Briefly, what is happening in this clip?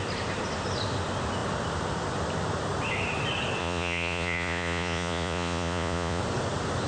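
Steady rush of running water, with birds calling over it in scattered clusters of short, high chirping notes that come and go.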